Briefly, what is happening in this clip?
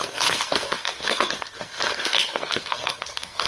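Plastic packaging crinkling and rustling as hands unwrap a parcel to free a small tub.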